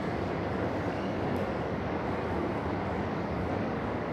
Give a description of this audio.
Pedestrian / cycle tunnel under the Schelde in Antwerp. Bicycles, footsteps and the rumble from the escalators at either end. Sony MS mic + DAT recorder